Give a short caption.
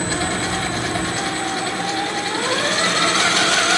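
Traxxas TRX4 Sport RC crawler's stock brushed electric motor and drivetrain whining, the pitch rising and falling with the throttle in several runs.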